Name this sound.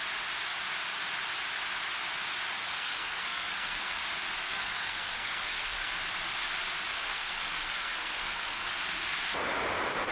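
meadow bunting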